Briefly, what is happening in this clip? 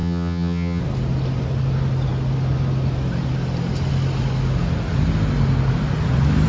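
City street traffic: a vehicle engine runs with a steady low drone.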